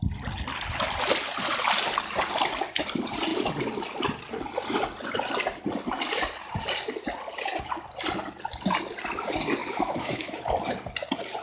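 A dog paddling and thrashing through shallow water on a leash, kicking up continuous irregular splashing.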